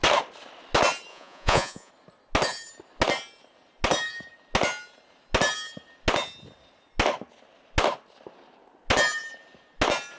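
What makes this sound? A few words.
handgun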